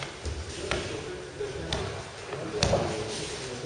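Hands and bodies striking tatami mats during an aikido pin: three sharp slaps about a second apart, the last with a heavier thud.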